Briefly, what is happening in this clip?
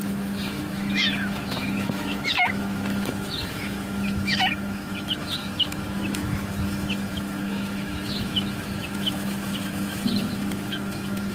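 Grey francolin chicks peeping: scattered thin, high chirps, a few sliding down in pitch.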